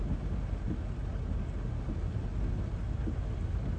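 Torrential rain pouring down in a steady rush over a continuous low rumble, in a flash-flooding downpour.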